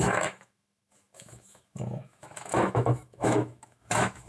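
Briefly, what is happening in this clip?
Handling noise as a small mini-ITX PC case is opened.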